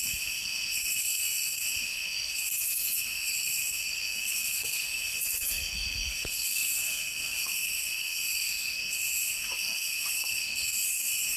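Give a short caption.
Night insect chorus: a steady high cricket trill with higher, pulsing insect calls on top, and a few faint ticks.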